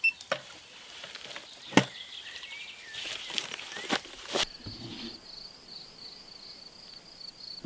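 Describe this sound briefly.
Handling noise from packing up a folding portable solar panel and unplugging its cable from a portable power station: scattered clicks, knocks and rustles.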